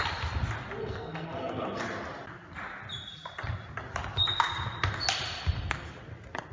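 Table tennis rally: the ball clicking sharply off the bats and the table, a string of hits spaced roughly half a second to a second apart, several with a short high ring.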